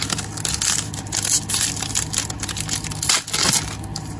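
Plastic wrapper of a baseball trading-card pack being torn open and crinkled by hand: a run of short crackling rustles, the loudest about three and a half seconds in.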